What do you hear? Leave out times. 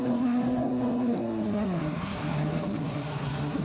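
Off-road 4x4 engine revving hard as it drives through thick mud, its pitch rising and falling several times as the throttle is worked.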